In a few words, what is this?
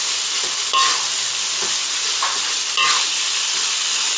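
wok stirring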